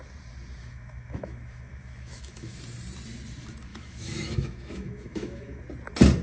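Stainless-steel specimen pass-through cabinet in use: soft rubbing and scraping as its door is handled and a sample cup is set inside, then the spring-loaded metal door shut with one sharp, loud clunk near the end. A low steady hum runs underneath.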